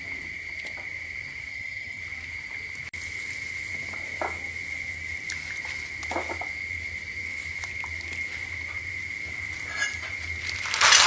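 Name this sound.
cockle shells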